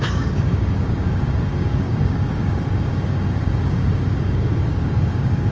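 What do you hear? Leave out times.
Steady low rumble of a jet airliner's engines and airflow, heard inside the passenger cabin during the climb.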